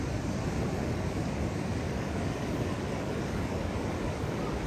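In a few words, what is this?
surf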